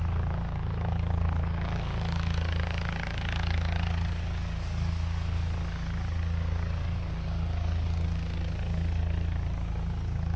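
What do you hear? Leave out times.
Helicopter in flight: a steady, low rotor throb that pulses slowly and evenly.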